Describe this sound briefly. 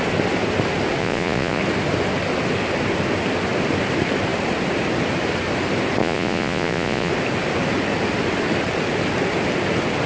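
Steady rain falling on garden plants, a constant even hiss. A few brief ticks stand out from it.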